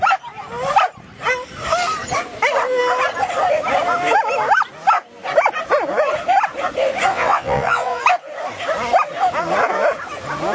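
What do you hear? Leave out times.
A dog barking and yipping over and over, with a few sharp loud barks, as it runs an agility course.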